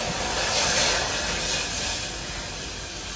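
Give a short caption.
Pan of tea on the stove hissing and sizzling steadily.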